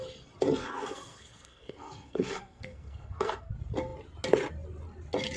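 A metal spoon stirring boiled mutton pieces into thick masala in a hammered aluminium pot, scraping and clinking against the pot's side at irregular intervals.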